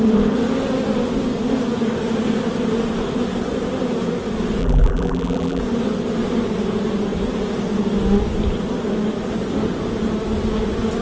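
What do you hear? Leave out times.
Honey bees buzzing in a steady, slightly wavering hum.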